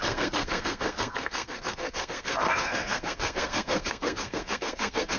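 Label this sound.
hand saw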